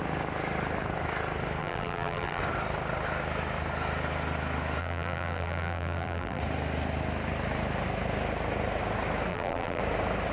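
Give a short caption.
Helicopter flying in close over a ship's deck.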